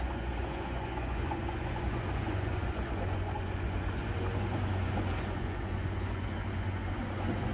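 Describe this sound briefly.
Diesel engine of a small bulldozer running steadily at work, its pitch shifting slightly a couple of times, with a few light knocks.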